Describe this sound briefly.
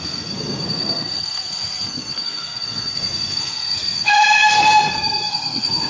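PKP class Ol49 steam locomotive drawing a passenger train into a station: a steady beat of exhaust chuffs.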